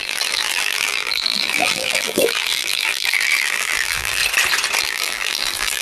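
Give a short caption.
African plant-made rattles, bunches of dried seed pods strung on cords, swished and shaken by hand: a continuous dry rustling clatter of many small clicks that swells and eases as the bunches sway.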